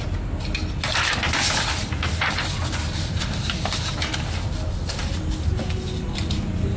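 Paper rustling with light clicks as sheets are handled on a laser printer, busiest about one to two and a half seconds in and sparser after, over a low steady hum.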